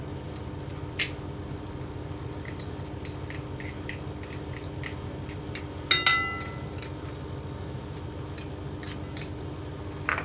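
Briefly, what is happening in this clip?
Hand-held garlic crusher clicking and rattling as garlic cloves are crushed, in quick runs of clicks.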